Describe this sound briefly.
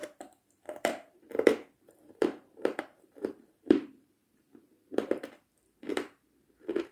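Close-up chewing of edible chalk with the mouth closed.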